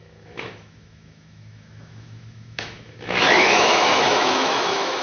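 Cordless drill starting up about three seconds in and running steadily, boring through the remaining short piece of the broken Rexolite rod in the tuner's band switch. Before it starts there are only a few faint clicks.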